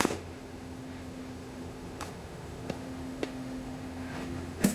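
Softball bat striking tossed softballs: a sharp knock just after the start and a louder crack near the end, with a few faint clicks between, over a steady low hum.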